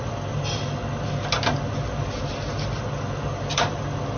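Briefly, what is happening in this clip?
Steady low machine hum, with a handful of sharp knocks and clicks as hands work a bamboo sushi mat on a plastic cutting board while rolling a maki.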